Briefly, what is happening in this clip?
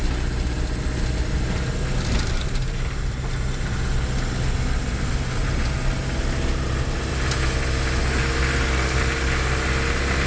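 Camper van's engine running steadily while driving along a country road, heard from inside the cab.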